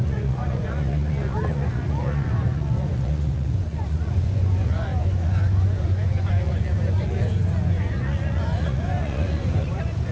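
Lifted pickup truck's engine running under load as it drives through a deep mud pit, its pitch shifting down about three and a half seconds in. Voices chatter over it.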